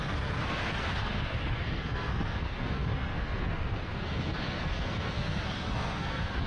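Ocean surf breaking steadily on a sandy beach, with wind gusting across the microphone in a low, uneven rumble.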